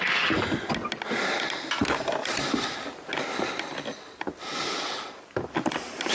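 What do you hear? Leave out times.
Footsteps and handling noise from a person moving about on foot: irregular clicks, scuffs and knocks.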